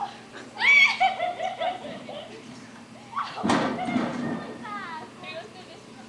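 Children's voices calling out and chattering, without clear words, with a loud high call about a second in and a short noisy burst a little past the middle.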